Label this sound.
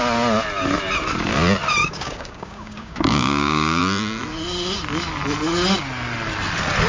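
dirt bike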